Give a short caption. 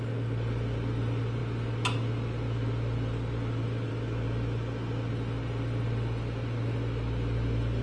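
Microwave oven running with a clump of hair inside.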